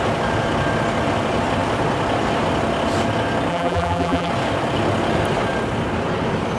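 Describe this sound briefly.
Double-stack container freight cars rolling past at a level crossing: a steady rumble and clatter of wheels on rail.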